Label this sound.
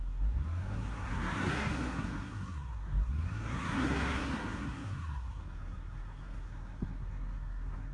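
diesel engine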